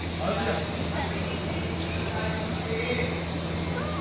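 Steady low hum under a noisy outdoor background, with faint scattered voices.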